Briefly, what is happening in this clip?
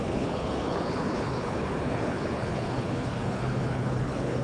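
Distant twin-engine propeller airplane landing: a steady engine drone over a haze of noise.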